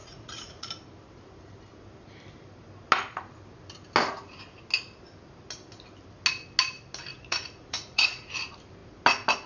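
Metal spoon clinking and scraping against small bowls, a glass mixing bowl among them, as butter is spooned onto brown sugar. A few separate clinks, then a run of quick taps, about three a second, near the end.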